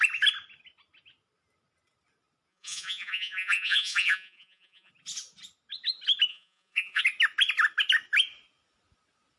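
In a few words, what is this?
bulbul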